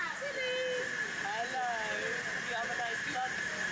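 Steady hiss of steam from the miniature live-steam locomotive LNER 458 standing still, with people's voices over it.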